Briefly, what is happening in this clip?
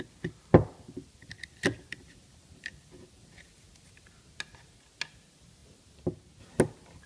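Irregular sharp clicks, taps and light knocks of a utility knife blade picking and cutting the worn original Buna rubber seals out of the grooves of a steel BMW Vanos piston, which is handled by hand.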